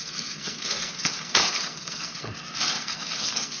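Seasoning shaken from a shaker container over fish on foil: a string of dry rattling shakes of the granules, the strongest about one and a half seconds in.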